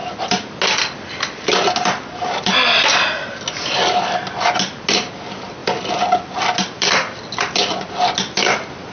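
Fingerboard tricks on a wooden tabletop: a small finger skateboard clacking against the wood as it is popped, flipped and landed, many irregular sharp clacks, some with a short ring.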